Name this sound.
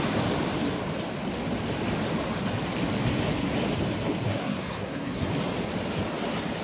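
ocean waves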